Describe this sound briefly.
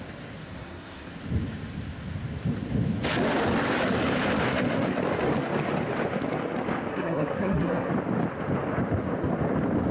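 Thunder in a heavy rainstorm.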